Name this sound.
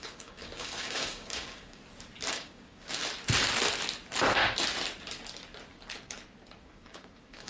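plastic bag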